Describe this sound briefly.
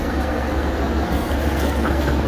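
Steady low hum and faint hiss of room background noise, with no distinct events.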